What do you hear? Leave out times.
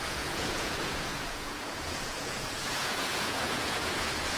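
Surf washing onto a beach, with wind rumbling on the microphone.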